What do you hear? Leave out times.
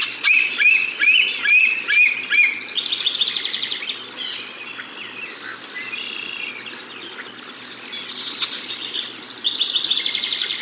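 Bald eagle chatter calls.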